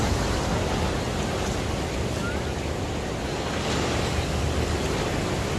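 Steady rushing noise with a low rumble underneath, even throughout with no distinct events.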